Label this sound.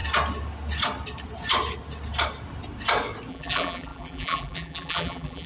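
turn signal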